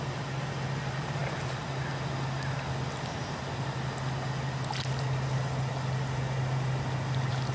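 Steady low machine-like hum over a faint hiss, with one sharp click a little past halfway.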